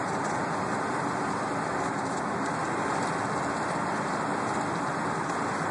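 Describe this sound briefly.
Steady engine and road noise inside the cabin of a moving transit bus.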